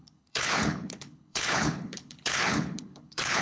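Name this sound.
pistol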